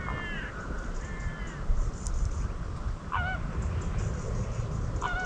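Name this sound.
wading bird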